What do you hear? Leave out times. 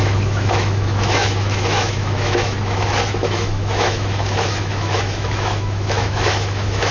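Hands working through a plastic tub of panko breadcrumbs, breading pork for frying.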